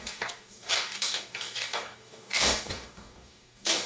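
Metal transmission parts knocking and clanking as they are handled and lifted out of the case, several separate knocks with the loudest, rattling one about two and a half seconds in.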